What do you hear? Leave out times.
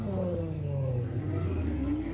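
A Duramax diesel pickup and a car launching side by side on a drag strip and accelerating down the quarter mile.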